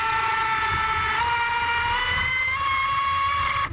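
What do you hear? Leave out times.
Onboard sound of a 1.08 m Osprey radio-controlled racing boat running flat out.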